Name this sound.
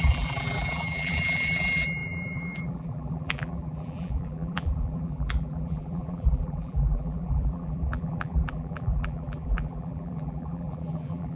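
phone alarm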